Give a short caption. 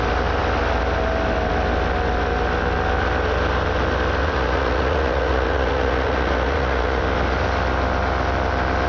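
Ultralight aircraft engine droning steadily in cruise flight, its pitch shifting slightly as the throttle changes, over a heavy low rumble.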